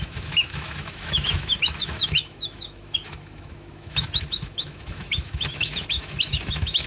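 Newly hatched chicken chicks peeping: many short, high cheeps, overlapping and coming in flurries, with a sparser stretch around the middle.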